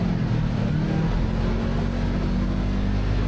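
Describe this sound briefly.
Kawasaki Teryx KRX 1000 side-by-side's parallel-twin engine running under changing throttle as it is driven over slickrock, heard from inside the cab.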